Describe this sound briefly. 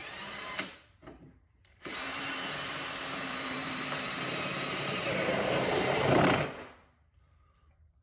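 Cordless drill running in repeated bursts.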